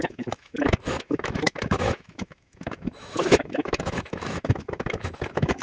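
Hard plastic refrigerator liner parts and covers knocking, clicking and scraping as they are handled and fitted back into place, an irregular clatter broken by short pauses.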